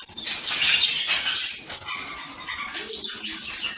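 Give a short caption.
A flock of budgerigars chattering: many quick, high chirps and warbles overlapping without a break.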